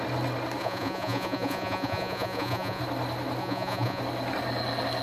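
A 6040 CNC router's spindle running with a 3 mm end mill cutting 304 stainless steel bar. It makes a steady low hum with a thin high whine over a continuous hiss of cutting.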